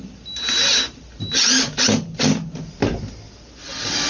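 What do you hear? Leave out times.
Cordless drill driving screws in several bursts.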